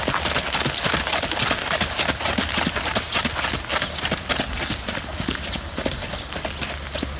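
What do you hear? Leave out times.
Icelandic horse's hoofbeats on the sand arena footing, a running series of soft, quick strikes under a steady low hum.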